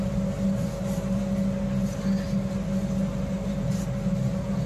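A steady low hum throughout, with faint, soft rustling of cloth strips being handled and pulled through a loop into a chain.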